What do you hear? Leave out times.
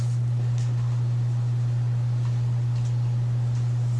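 A steady low electrical hum, with a few faint soft rustles of hair being handled.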